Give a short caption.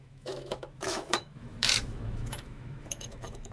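Steel parts clank and knock in a workshop.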